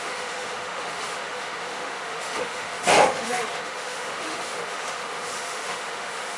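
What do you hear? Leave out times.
Rubbing and scraping of a truck's spare wheel being worked by hand into the semi-trailer's underslung spare-wheel carrier.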